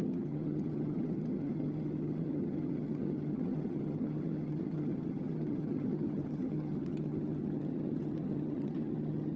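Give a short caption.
Steady roar of jet engines and rushing air heard inside the cabin of a Lion Air Boeing 737 climbing after takeoff, a deep, even rumble that does not change.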